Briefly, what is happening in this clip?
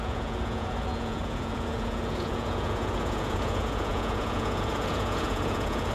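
Diesel locomotive running, its engine noise growing steadily louder as it approaches.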